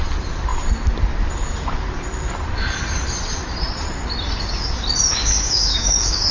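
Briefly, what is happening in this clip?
Several songbirds singing in a mixed chorus of chirps and trills.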